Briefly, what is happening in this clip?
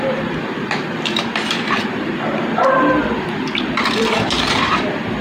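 Metal spoon stirring a thick creamy mixture with gelatin cubes in a stainless steel bowl: wet scraping and clinks of the spoon against the metal.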